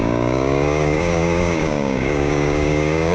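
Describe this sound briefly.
KTM 500 EXC-F dirt bike's single-cylinder four-stroke engine under way, its pitch rising and falling again and again as the throttle is opened and closed.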